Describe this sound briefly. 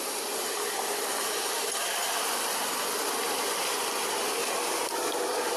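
Steady outdoor background hiss with a faint hum, broken by a few small clicks.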